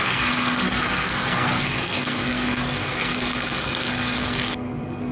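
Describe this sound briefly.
Potato slices sizzling in hot oil in a nonstick frying pan as a spatula stirs them and the spices in, with a faint steady hum underneath.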